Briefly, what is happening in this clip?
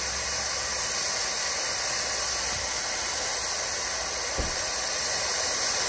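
Swiss Vulkan ground fountain firework spraying sparks with a steady rushing hiss that grows louder as the fountain builds.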